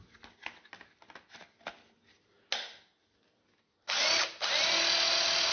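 Clicks and knocks of the plastic battery pack being handled and fitted. About four seconds in, a DeWalt 18V XR cordless driver runs unloaded for about two seconds with a brief break just after it starts, powered by the rebuilt 18V battery pack as a test.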